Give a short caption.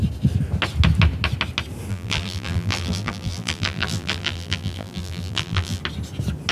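Chalk writing on a blackboard: a faint, quick run of taps and short scratches as words are written out.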